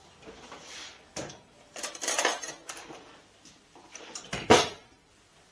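Kitchen utensils and dishes being handled on a worktop: a few irregular clinks and scrapes, with the loudest knock about four and a half seconds in.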